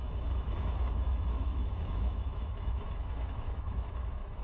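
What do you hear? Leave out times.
Motorcycle running along a city road, its engine mixed with strong wind and road noise.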